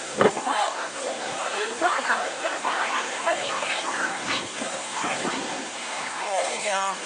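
Several people talking and chattering, not clearly, over a steady hiss.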